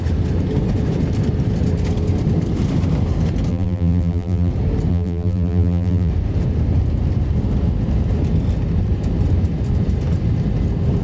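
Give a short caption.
Airbus A320 cabin noise heard over the wing: a steady rumble of the engines and rushing air through the final approach and the landing.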